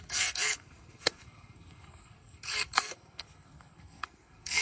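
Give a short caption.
Cordless electric pruning shears working their motor-driven blade over and over.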